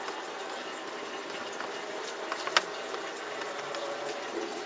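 Kitchen knife slicing soft rice-flour noodle dough on a stainless-steel table: faint scattered taps of the blade against the steel over a low hiss.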